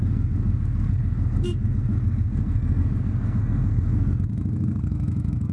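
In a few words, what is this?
motorcycle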